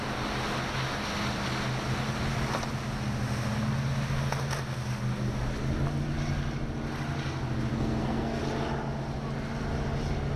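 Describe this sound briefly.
Wind buffeting the microphone over breaking waves and surf.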